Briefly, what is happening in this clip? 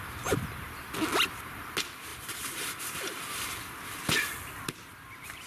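Zipper being pulled along a canvas gear bag in short strokes, with the fabric swishing as the bag is pressed down, and a few sharp clicks.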